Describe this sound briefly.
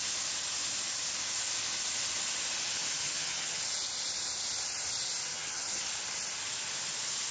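Fine water spray from a watering nozzle, a steady high hiss as the mist is played over young trees and dry mulch.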